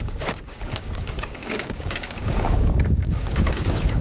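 Mainsail cloth rustling and crackling in irregular bursts as it is grabbed and pushed off the boom, over a low rumble of wind on the microphone.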